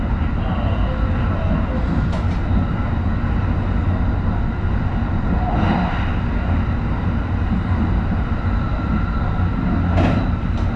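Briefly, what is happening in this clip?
Kintetsu 23000 series Ise-Shima Liner express train running, heard from inside the front cab.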